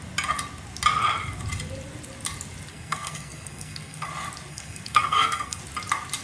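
Sliced onions sizzling in hot oil on a flat tawa griddle, while a metal slotted spatula scrapes them off an enamel plate with repeated short scrapes and clinks.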